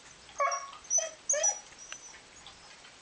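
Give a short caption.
Corgi whimpering and yipping.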